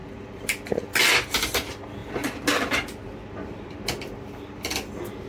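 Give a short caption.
Clicks and knocks from test leads being handled and an alligator clip being fixed onto a laptop motherboard, in several short clusters, over a steady low hum.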